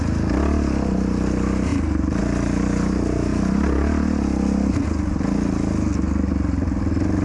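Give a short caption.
Yamaha Raptor 700 quad's single-cylinder four-stroke engine running under race load, its pitch repeatedly rising and falling as the throttle is opened and closed.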